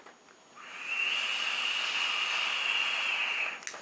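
Steady airy hiss of a long draw through a GG Amadeus Transformer RBA rebuildable atomizer in dripper mode on a vape mod, lasting about three seconds. A short click follows just before the end.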